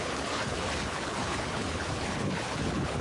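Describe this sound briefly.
Steady rush of muddy floodwater through a flooded street, with water sprayed up by car tyres driving through it.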